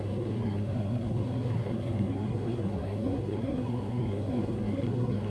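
Steady low rumble of a car idling, heard from inside the cabin, with a faint even hum.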